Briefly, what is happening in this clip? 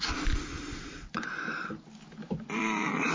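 A man breathing hard in a few long breaths through his nose while pressing on a master cylinder's piston.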